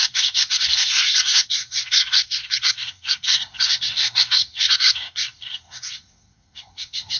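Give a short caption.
A dense chorus of frogs calling in rapid, overlapping pulses.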